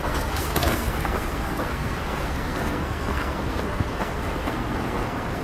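Steady outdoor city street ambience: a continuous low rumble of distant road traffic with a few faint ticks and clicks.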